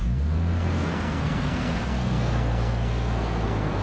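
Nissan RB25DET turbocharged straight-six in an R33 Skyline, just started and running at a steady idle. The graunchy noise from under the timing-belt cover, suspected to be a failing idler bearing, is not really audible now that the engine is warm.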